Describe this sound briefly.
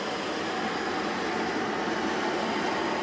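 Running pool equipment, the circulation pump and a Sta-Rite Max-E-Therm 400 gas pool heater firing, giving a steady mechanical whir that grows steadily louder as it is approached.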